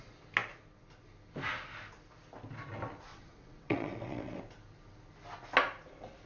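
Wooden cutting board and kitchen knife handled on a worktop. A sharp knock comes about half a second in, then several short scraping and sliding sounds, and a sharper knock near the end, as sliced onion is scraped off the board with the knife into a plastic bowl.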